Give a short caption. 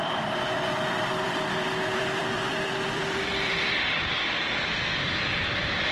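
Boeing 787 jet engines running at low power: a steady rumble with high whining tones.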